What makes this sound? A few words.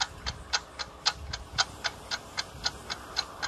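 clock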